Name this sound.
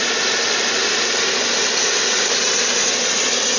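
combine harvester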